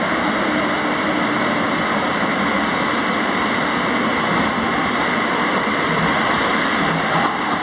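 TriMet MAX light-rail train approaching through a tunnel and pulling into an underground station, a loud, steady rushing noise with no let-up.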